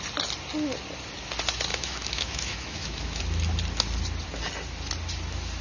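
Handling noises from paper crafting: scattered light clicks and rustles of paper being worked, with a short low rumble about halfway through.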